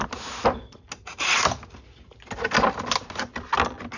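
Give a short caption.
Cardboard packaging rubbing and scraping in irregular bursts as a plastic tool case is worked out of its box.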